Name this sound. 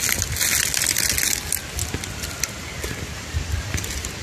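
crinkling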